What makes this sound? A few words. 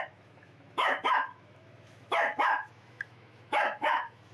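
dog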